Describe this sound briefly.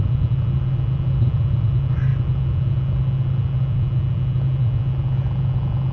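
Steady, loud low rumble from an outdoor webcam's microphone.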